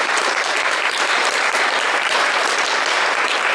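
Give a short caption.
Audience applauding.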